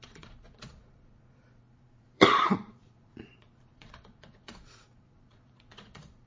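Computer keyboard keys tapped in short runs as terminal commands are typed. A single loud cough comes about two and a half seconds in.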